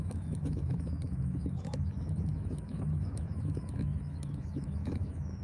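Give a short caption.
Riding noise of a bicycle on a rough asphalt path: a steady low rumble from the tyres and from wind on the microphone, broken by small clicks and rattles from the bike.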